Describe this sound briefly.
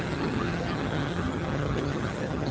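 Busy city street ambience: a steady rumble of traffic with the chatter of passers-by.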